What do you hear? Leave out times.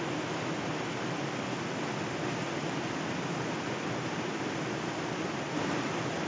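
River water flowing, a steady, even noise with no breaks or rhythm.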